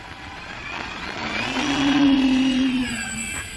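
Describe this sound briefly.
E-flite P-51 Mustang 1.2 m model plane's electric motor and propeller whining, the pitch rising and falling again and again with the throttle as it taxis and takes off.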